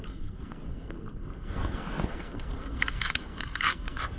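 Handling noise as a tape measure is pulled out along a hand-held fish: faint rustling, with a quick run of clicks about three seconds in.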